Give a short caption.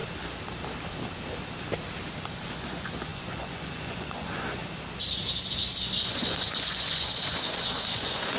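Night insects chirring in a steady high drone.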